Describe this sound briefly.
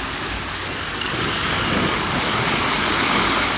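Small surf waves washing onto a sandy beach.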